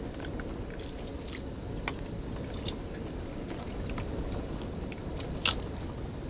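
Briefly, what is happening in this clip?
Irregular small clicks and taps from hands handling ice-fishing tackle: a plastic float on the line and short winter rods with small reels. They sound over a steady low rumble.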